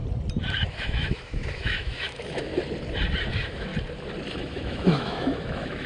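Wind rumbling on the microphone and water splashing against a small boat's hull as it sits in the open ocean.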